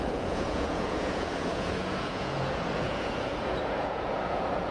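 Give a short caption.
Jet engine noise of a Boeing 777-300ER with GE90 engines touching down and rolling out on the runway: a loud, steady rush.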